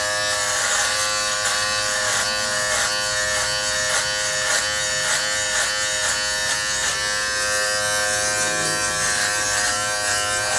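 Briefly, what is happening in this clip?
Philips Norelco MG9000 cordless trimmer running with a steady buzz while clipping hair short on a head through a 1 mm guard.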